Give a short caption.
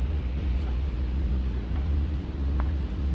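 A vehicle running: a steady low rumble with a constant hum through it.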